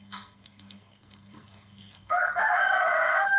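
A rooster crowing once, starting a little past halfway through and lasting about a second and a half, after a quiet stretch with only a faint hum and a few small clicks.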